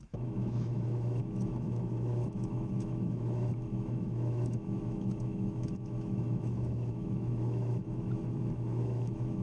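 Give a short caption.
Benchtop drill press motor running steadily with a strong low hum.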